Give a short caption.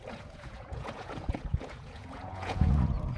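Shallow pond water splashing and sloshing as a cast net is hauled up out of it.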